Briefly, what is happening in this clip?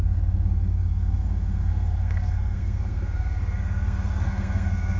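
2003 Chevrolet Astro AWD's 4.3-litre V6 idling steadily, a constant low rumble.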